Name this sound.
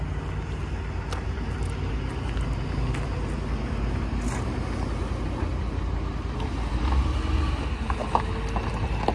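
truck engine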